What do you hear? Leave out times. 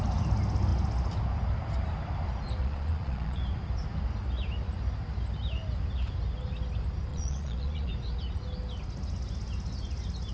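Outdoor garden ambience: small birds chirping over and over against a steady low rumble.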